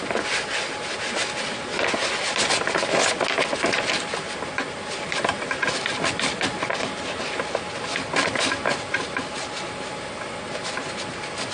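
Small screwdriver tightening an adjustment screw on a 3D printer's extruder carriage: an irregular scatter of light clicks and scrapes, busiest in the middle and fading out near the end.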